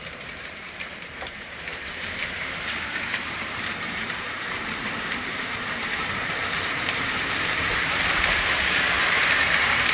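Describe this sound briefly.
Postwar Lionel O gauge locomotive with a Pullmore motor running on three-rail track as the voltage is cranked up.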